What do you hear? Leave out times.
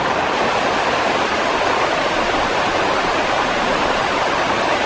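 River flowing with a distant waterfall: a steady, even rush of water that neither swells nor breaks.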